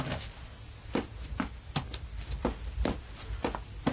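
A door latch clicks at the start, then faint footsteps, about two a second, as someone walks into a quiet room.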